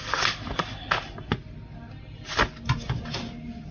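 A handful of separate light taps and clicks of small craft items and paper being handled on a wooden desk during a search for a brush, the sharpest about half a second and a second in.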